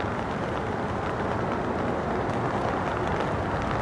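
Boeing 777 jetliner on final approach, its engines a steady rushing noise that grows slightly louder as it comes closer, with rain pattering.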